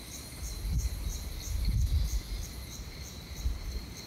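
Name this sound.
insects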